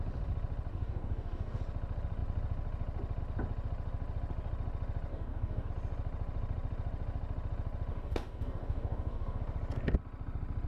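New BMW motorcycle's engine idling steadily under the rider, with a coconut smashed on the road: a sharp crack about eight and a half seconds in and a louder crack about a second and a half later.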